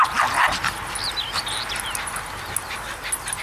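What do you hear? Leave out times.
Cairn terriers barking.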